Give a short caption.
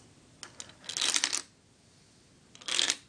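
Dominoes clattering in short bursts of rapid clicks, about six of them, with faint scattered ticks in between.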